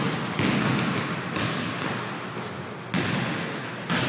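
Basketball bouncing on a hardwood gym floor, a few hard bounces at uneven spacing, with a thin high squeak lasting about a second and a half near the middle.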